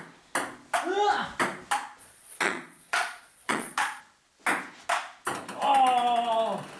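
Table tennis rally: the celluloid ball clicking off paddles and the table about twice a second. A voice calls out briefly about a second in and again, longer and louder, near the end.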